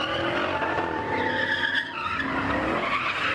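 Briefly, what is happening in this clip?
Pickup truck engines revving up and down hard while the rear tires spin and squeal in burnouts.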